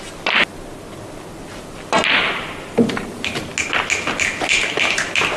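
A short hiss about half a second in, then a sharp, loud click of a snooker cue striking the ball. A run of light, evenly spaced claps follows, about three or four a second for nearly three seconds.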